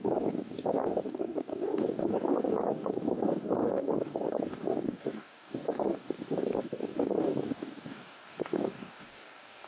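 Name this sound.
wind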